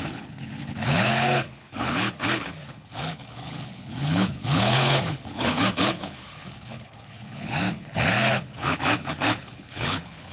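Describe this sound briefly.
Monster truck engine revving hard over and over, its pitch sweeping up and down, with sharp knocks and thumps among the revs.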